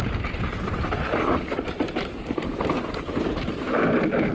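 Mountain bike descending a dirt trail at speed: tyres rolling over dirt and roots, with frequent rattles and knocks from the bike, under a steady rumble of wind on the microphone.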